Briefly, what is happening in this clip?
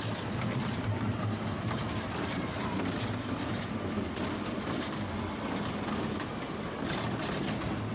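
Small electric kiddie ride train running along its track, heard from a seat in its cars: a steady rumble with frequent irregular clicks and rattles.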